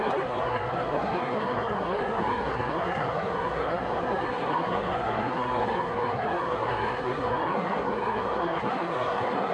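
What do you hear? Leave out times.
Fishing boat's diesel engine running steadily at sea, a constant loud drone.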